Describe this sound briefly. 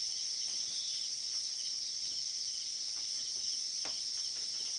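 Chorus of insects chirring steadily, one with a fast pulsing trill.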